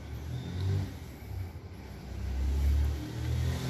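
A low rumble, like a motor vehicle going by, that swells about a second in and again, louder, around the third second.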